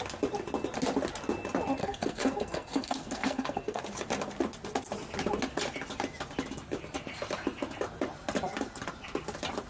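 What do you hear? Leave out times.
A flock of half-grown chickens pecking at feed on a hard floor: rapid, irregular taps of beaks, with some clucking among them.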